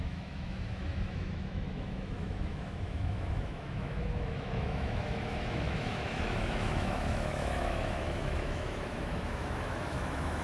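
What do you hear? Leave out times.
Road traffic on a city bridge.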